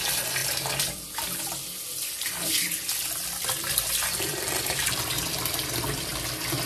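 Kitchen tap running steadily into a stainless-steel sink basin full of water and vegetables, the stream splashing as a bunch of coriander is rinsed under it.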